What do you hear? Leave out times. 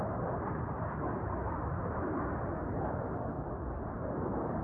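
Engine noise of two military jets flying overhead in formation: a loud, steady rumble.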